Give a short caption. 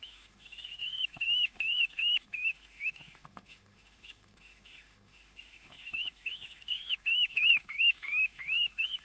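Budgerigar chicks begging while being fed by a parent.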